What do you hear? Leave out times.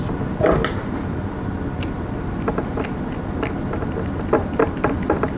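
Light clicks and ticks of a small screwdriver turning the screws of a metal D-sub connector housing.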